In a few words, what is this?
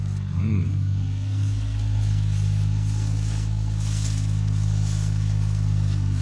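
engine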